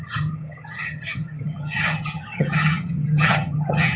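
A wooden straightedge scraping over wet cement mix in a slab mould, in a run of short strokes as the surface is screeded level, over a low rumbling sound.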